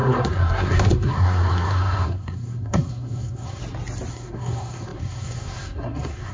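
Cricut cutting machine's motor whirring in two short runs, together about two seconds long, then a single sharp click about three seconds in.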